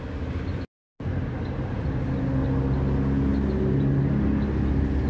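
Motor vehicle engine running with a steady low hum and hiss, as heard while travelling along a wet road. The sound cuts out completely for a moment about a second in, then comes back louder.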